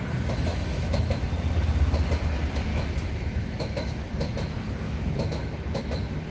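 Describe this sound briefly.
Coaches of a passenger train rolling past at speed, the wheels clicking again and again over the rail joints above a steady low hum.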